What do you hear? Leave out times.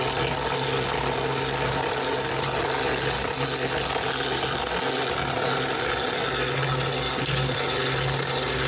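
3D-printed GM LS3 model engine turned over by its electric drive, a steady mechanical hum with the crank, valve train and belts running. A few light plastic clicks, one sharper late on.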